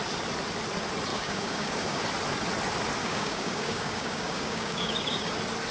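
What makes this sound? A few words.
nature ambience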